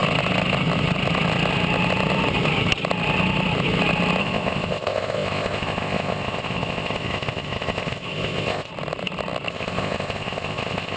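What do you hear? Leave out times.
Quarter midget race car's small single-cylinder engine running hard at racing speed, heard up close from on board, its pitch rising and falling slightly.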